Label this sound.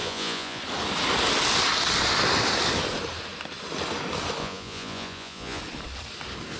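wind and snow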